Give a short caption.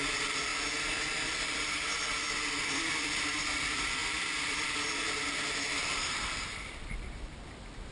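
Quadcopter's motors and propellers whirring, growing louder as it comes down and hovers close.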